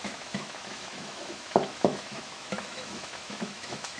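Wooden spoon stirring a wet egg, milk and breadcrumb mixture in a glass bowl, with irregular clicks and knocks of the spoon against the bowl. A faint sizzle comes from onions and bell pepper sautéing in a pan.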